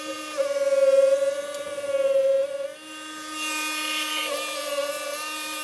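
Snowblower running and throwing snow, a steady whine whose pitch dips and recovers a few times.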